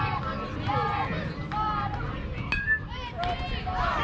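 Baseball struck by a metal bat: one sharp ping with a brief ringing tone about three-quarters in, as the batter puts the ball in play. Spectators and players call out throughout.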